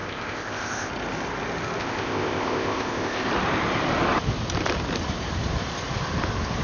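A motor vehicle passes on the road: its noise builds for about four seconds, then drops off suddenly. Wind then rumbles on the microphone, growing towards the end.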